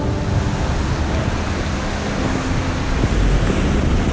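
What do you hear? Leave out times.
Rainy city street: a steady hiss of traffic on a wet road and rain, with wind on the microphone.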